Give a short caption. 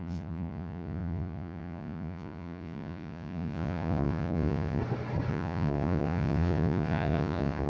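Inside a moving car.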